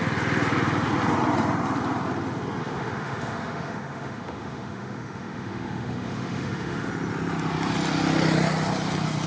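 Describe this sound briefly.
Road traffic passing at a distance: vehicles swell in and fade away several times, some with a low engine hum.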